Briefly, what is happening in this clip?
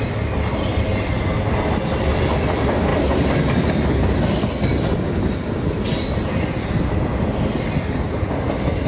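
Norfolk Southern freight cars rolling past close by: a steady rumble of steel wheels on rail, with the clickety-clack of wheels over rail joints and brief high-pitched wheel squeal now and then.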